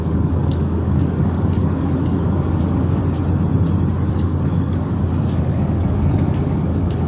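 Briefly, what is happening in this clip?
Car driving, heard from inside the cabin: a steady low engine drone with tyre and road noise.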